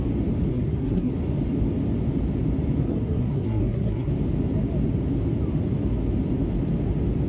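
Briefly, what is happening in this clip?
Steady cabin noise of an airliner in flight, heard inside the cabin: an even, deep rumble of engines and rushing air.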